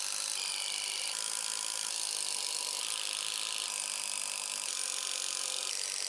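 Cordless impact drivers of several brands driving 20 cm screws into stacked timber, one run after another: a steady, unbroken hammering of the drivers' impact mechanisms as the long screws bite into the wood.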